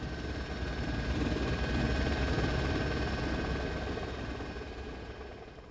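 Helicopter noise, a fast steady rotor beat under engine noise with a thin high whine, swelling toward the middle and fading out near the end.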